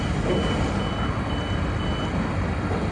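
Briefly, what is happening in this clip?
Steady low rumble of a freight train of car-transporter wagons running away along the far track.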